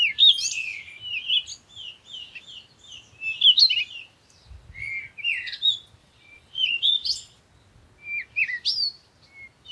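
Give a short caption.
Small birds chirping.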